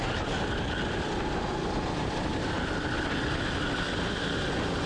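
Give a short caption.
Racing kart's engine running at speed, heard from on board, with steady wind and track noise over it.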